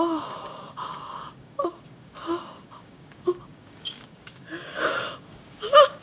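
A woman's voice cries out in a long wavering wail, then breaks into sobbing in short gasping bursts, roughly one a second. It is weeping at the revival of the girl she holds.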